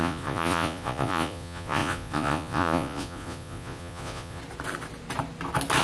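Fine-toothed Kobalt hand saw rasping in short, uneven strokes across a pin sticking out of a laser-cut wooden kit part, cutting off its excess. A saw that the builder finds has too many teeth for the job and isn't cutting well. The strokes pause briefly past the middle, then pick up again near the end.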